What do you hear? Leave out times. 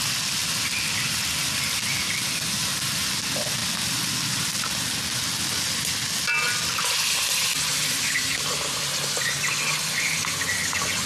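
Frog curry sizzling and frying in a metal wok over a wood fire, a steady hiss broken by a few sharp scrapes and knocks of a metal spatula on the pan.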